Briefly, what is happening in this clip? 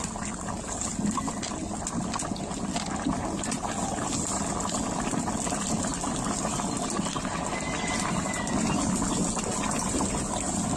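Curry boiling in a black iron pot over a wood fire: a steady bubbling hiss with frequent small pops and crackles.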